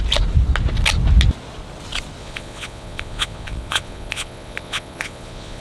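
A loud low rumble that cuts off suddenly about one and a half seconds in, with sharp, irregular crackles and clicks at about two to three a second throughout.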